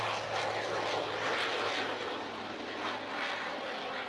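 A small aerobatic airplane's engine passing the crowd. The noise swells to its loudest about one and a half seconds in and then eases off.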